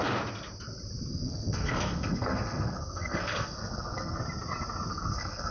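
Heavy diesel machinery running with a low rumble, with sharp metal clanks and knocks: one loud knock a moment in, then a few more around one and a half and three seconds in.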